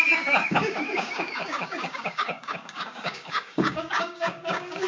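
Live audience laughing and clapping, with a high wavering squeal in the first second.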